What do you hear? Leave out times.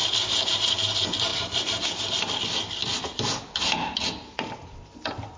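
Hand wire brush scrubbing rust off a small part of an old hand-forged drawing compass, held against a wooden bench. A few light knocks come first.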